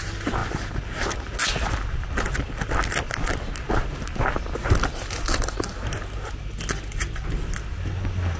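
Footsteps on a gravel lane at walking pace, faint crunches about twice a second, with one sharp click nearly two seconds in that is the loudest sound.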